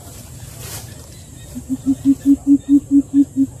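A coucal calling: a run of about ten deep, evenly spaced hoots at one steady pitch, about five a second, lasting under two seconds, starting about halfway through.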